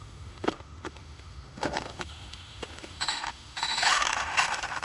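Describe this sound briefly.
Arrma Typhon 3S BLX brushless RC buggy running, with scattered clicks and knocks.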